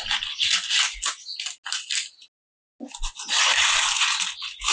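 Paper cupcake cases crinkling and crackling as they are handled, in short bursts of crackles for about two seconds. About three seconds in comes a denser paper rustle as a filled case is set into a cardboard box.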